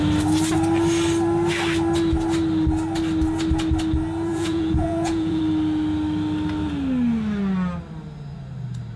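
Electrolux 305 cylinder vacuum cleaner's 700-watt motor switched on. It spins up with a rising whine and runs at a steady pitch, with a few light knocks in the middle. It is switched off about six and a half seconds in and winds down with a falling pitch.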